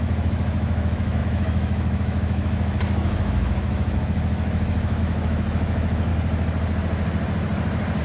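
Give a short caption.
Steady, loud drone of a steel rebar hot-rolling mill's machinery at the cooling bed and roller table, a low hum of several steady tones under a noisy wash.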